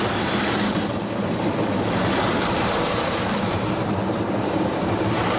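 Spinning brushes of an automatic rollover car wash scrubbing over the car, heard from inside the car: a loud, steady rush of bristles and water spray over a low machine hum, swelling up sharply at the start.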